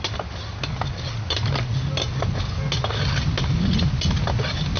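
Irregular clinks and knocks of kitchen utensils and containers being handled, over a steady low rumble.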